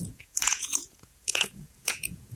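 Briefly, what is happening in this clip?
Close, wet mouth sounds on the silicone ear of a binaural microphone: lips and tongue smacking, sucking and clicking in irregular clusters with short pauses.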